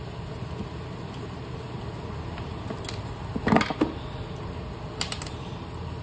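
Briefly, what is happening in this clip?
A small electric fan motor's shaft knocked repeatedly against a wooden workbench to drive the housing off the rotor and bearing.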